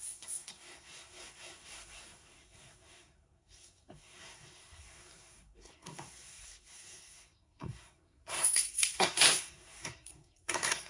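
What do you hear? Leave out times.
Rubbing and wiping of household cleaning.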